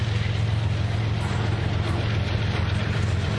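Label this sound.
freight train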